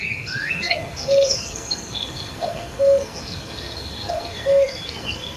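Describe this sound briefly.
Woodland birds singing.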